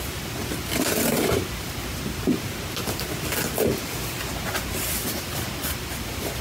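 Cardboard shipping box being opened: a short rustling scrape of packing tape being cut and pulled about a second in, then a few light clicks and a knock as the box is handled and its flaps pulled open.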